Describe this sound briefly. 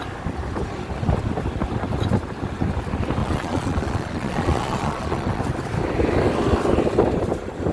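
Wind buffeting the microphone over the engine and road noise of a moving vehicle in traffic.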